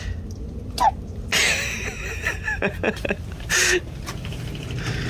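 A small child's short wordless sounds close by: a brief rising squeak about a second in, then breathy, hiccup-like bursts, with a few sharp clicks in between.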